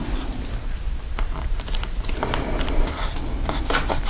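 Cardstock being handled, folded and pressed down by hand: faint paper rustling with light clicks and taps, coming more often toward the end.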